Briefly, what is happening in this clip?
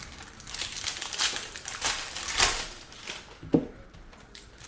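Plastic shrink wrap and foil trading-card packs crinkling and tearing as a box of football cards is unwrapped and its packs ripped open, in irregular rustles broken by sharp clicks and snaps.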